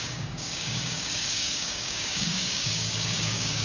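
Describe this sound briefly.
A steady hiss.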